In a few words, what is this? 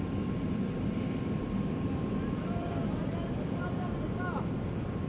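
drilling rig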